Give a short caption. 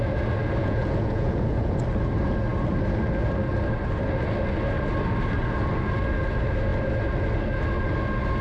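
Steady wind rush on a GoPro Hero 9's microphone while riding a bicycle along a road.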